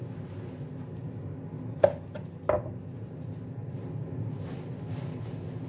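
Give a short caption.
Gloved hands rolling cabbage leaves around a filling on a wooden cutting board: crinkling, rubbing rustles of plastic gloves and leaves in short bunches later on.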